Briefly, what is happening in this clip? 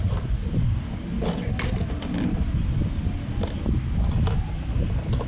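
Plastic parts of a Blokees Galaxy Version Optimus Prime snap-together figure kit clicking and creaking as they are handled and fitted together. About a dozen irregular sharp clicks sound over a steady low rumble.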